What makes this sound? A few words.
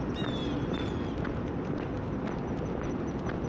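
footsteps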